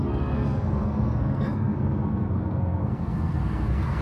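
BMW 435i's N55 turbocharged inline-six, fitted with an aftermarket DCE Parts intake, running while driving, heard from inside the cabin. The engine drone eases through the middle, and a rushing hiss builds near the end.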